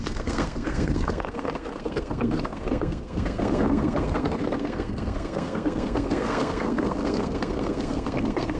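Mountain bike riding down a rough trail: a continuous clatter of many quick knocks and rattles from the bike and tyres over stones, over a steady low rumble of wind on the microphone.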